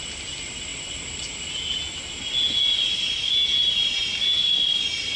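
Steady high-pitched chorus of rainforest insects, with a louder, pulsing call joining in about one and a half seconds in.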